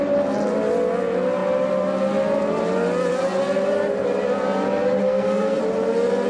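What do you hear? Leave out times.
A Trabant's two-stroke engine running as the car pulls away.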